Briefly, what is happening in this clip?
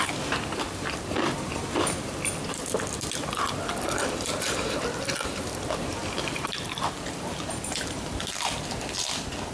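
Crisp fried pork cracklings bitten and chewed close to the microphone.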